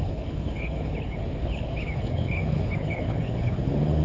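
Steady low rumble from a slowly moving car, heard through a camera mounted outside on its hood, with birds chirping repeatedly in the background.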